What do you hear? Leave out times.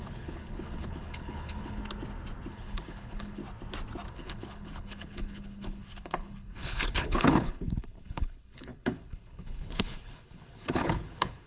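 Hands working under plastic jet ski body panels with a ratchet and extension.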